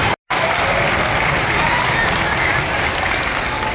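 Audience applause mixed with crowd chatter, easing off toward the end. The sound cuts out completely for a split second about half a second in.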